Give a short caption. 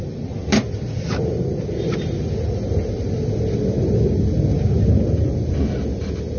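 Clicks and knocks of hands and fittings on a split-type air conditioner's outdoor-unit service valve and charging hose, while the line is pressurised to test the pipe for leaks.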